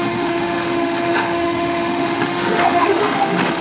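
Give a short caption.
JCB backhoe loader's diesel engine running steadily, its pitch dipping briefly a few times under load as the backhoe digs, with occasional short knocks from the bucket working soil and stones.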